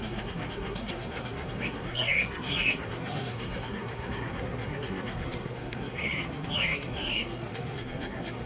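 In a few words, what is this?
dog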